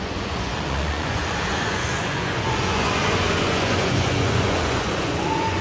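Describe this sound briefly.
Steady low background rumble.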